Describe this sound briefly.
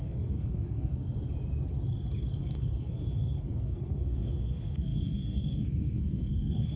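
Insects chirping in quick pulsed trains that come and go.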